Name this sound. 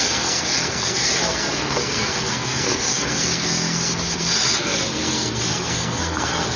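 rubbing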